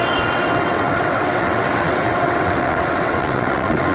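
Steady mechanical drone of a large ro-ro ferry's engines as it manoeuvres in to berth, with a few faint steady tones over the rumble.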